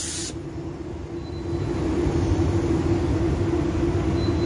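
Gravity-feed paint spray gun hissing as it lays a coat of clearcoat, cutting off abruptly about half a second in. After that there is a steady low mechanical hum with a drone.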